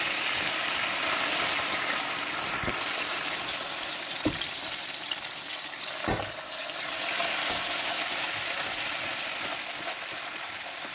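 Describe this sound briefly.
Hot caramel of melted sugar and butter sizzling and crackling in a nonstick pan as it is stirred with a plastic spoon.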